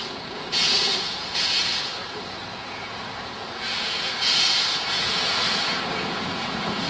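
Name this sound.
steam locomotive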